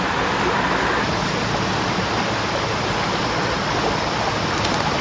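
Steady rush of flowing stream water, with a couple of faint small ticks near the end.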